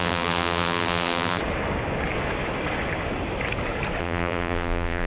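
Ocean surf washing and breaking, with wind rumbling on the microphone. The sound cuts out for an instant just after the start.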